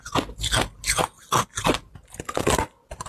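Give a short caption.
Crunching and chewing of compacted white crushed ice.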